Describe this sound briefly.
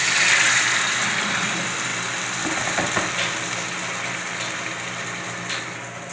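A metal slotted spoon knocks sharply against a frying pan a dozen or so times as diced potatoes are tipped into ground meat and carrots.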